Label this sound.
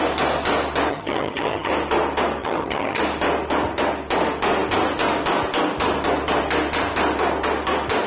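hammer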